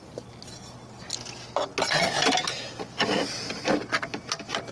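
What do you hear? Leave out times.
Steel wrenches clinking, knocking and rattling against the fan clutch nut and the water pump pulley bolts as the nut is worked to break it loose.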